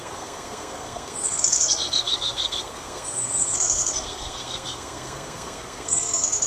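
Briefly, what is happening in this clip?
Carolina chickadee chick-a-dee calls played through an iPhone speaker from the Merlin Bird ID app: a high note sliding down.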